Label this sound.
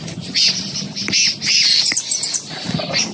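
water splashing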